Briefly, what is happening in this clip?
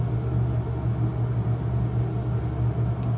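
Steady low mechanical hum over a constant even noise, unchanging throughout, with a couple of faint soft ticks.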